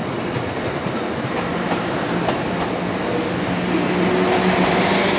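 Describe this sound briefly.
Taiwan Railways EMU400-series electric multiple unit pulling out and accelerating past the platform, its wheels clicking over the rail joints.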